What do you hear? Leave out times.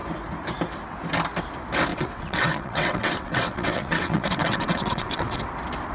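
Ratchet wrench clicking in quick runs as a 10 mm bolt is undone.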